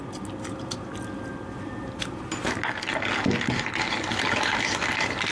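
Liquid poured from a saucepan into a ceramic mug, a faint steady pour, then from about halfway a metal teaspoon stirring and clinking against the mug, with one sharp knock among the clinks.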